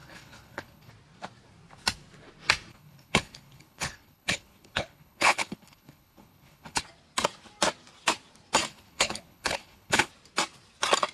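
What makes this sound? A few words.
hoe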